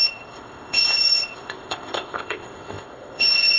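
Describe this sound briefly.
Torque wrench tightening the intake nuts and bolts to 13 foot-pounds: bouts of ratchet clicking.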